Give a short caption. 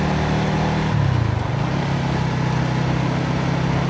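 Vehicle engine running at a steady cruising speed.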